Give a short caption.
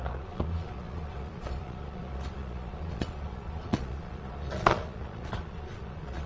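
A metal slotted spatula clinking and scraping against a baking pan as meat pies are turned, in short irregular knocks.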